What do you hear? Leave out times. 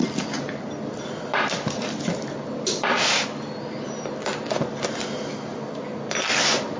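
Irregular clinks, taps and scrapes of kitchen utensils against a pan and plates while a freshly baked pizza is moved around and portioned.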